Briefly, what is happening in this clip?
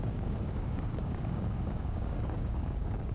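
Harley-Davidson V-twin engine running steadily while riding, mixed with heavy wind buffeting on the handlebar-mounted action camera's microphone.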